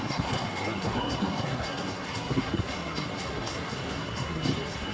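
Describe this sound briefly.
Two diesel-electric locomotives rumbling as they slowly haul a loaded grain train toward the microphone from a distance, with a faint steady high-pitched whine above the rumble.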